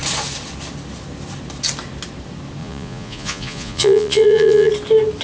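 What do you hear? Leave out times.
Paper rustling and crinkling as a beeswax-style candle is handled in its kraft-paper tube.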